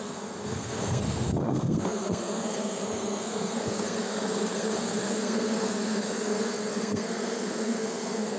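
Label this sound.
honeybees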